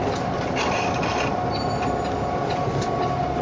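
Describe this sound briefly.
Concrete mixer truck running as it moves slowly, heard from inside the cab.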